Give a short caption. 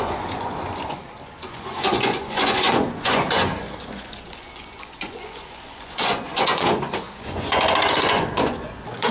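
Metal clinks and knocks of wire grill racks being handled as mackerel are laid in a stainless-steel fish grill.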